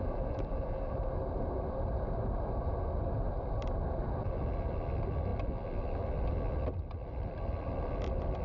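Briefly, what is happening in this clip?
Steady rushing wind and road noise on a bicycle's handlebar-mounted camera while riding.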